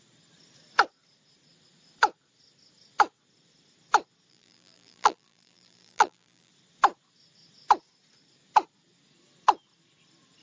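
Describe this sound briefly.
Watercock calling.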